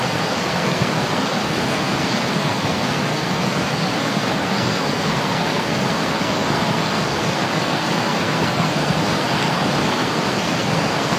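Steady, even rushing noise of night-time ambience, with a faint high-pitched trill above it.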